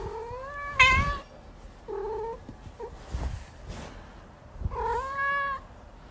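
A Scottish Fold cat meowing three times: a long drawn-out call with a sharp, loud cry about half a second in, a short call, then another drawn-out call near the end.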